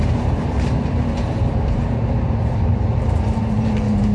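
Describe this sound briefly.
Interior of a KMB double-decker bus under way: steady engine and drivetrain hum with road rumble.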